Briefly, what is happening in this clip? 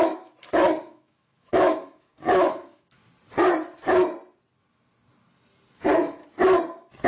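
A dog barking in quick runs of two to four barks with short pauses between.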